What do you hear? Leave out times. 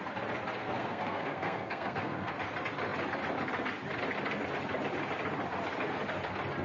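Chatter of a crowd queuing, mixed with the running of shuttle vans.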